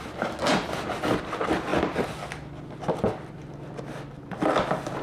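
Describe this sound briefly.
Cardboard shipping box being opened by hand: irregular scraping and slitting at the packing tape.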